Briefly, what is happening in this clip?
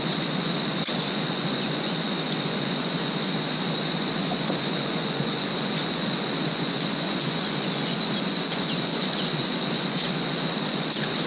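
Steady chorus of insects, a continuous high-pitched buzz.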